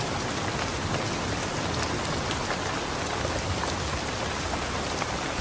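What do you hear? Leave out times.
Steady rain falling: an even hiss with many separate drops tapping through it.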